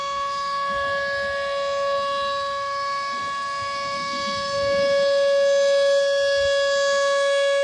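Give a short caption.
A Whelen Vortex R4 outdoor warning siren sounds a steady, unwavering full-alert tone, the tornado warning signal.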